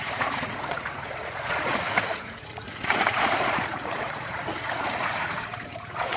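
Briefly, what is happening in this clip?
Shallow muddy water splashing and sloshing in repeated irregular bursts as a wicker basket and hands scoop through it.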